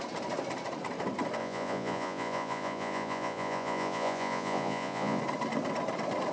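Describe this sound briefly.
Krauss 5-inch gauge miniature locomotive running along the track, with a fast, even mechanical beat and its wheels rolling on the rails.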